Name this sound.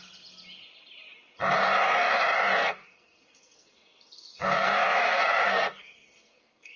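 vulture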